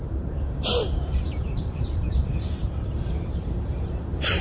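Low steady rumble of wind on the microphone, with two short, sharp sounds that drop in pitch, about half a second in and again about three and a half seconds later.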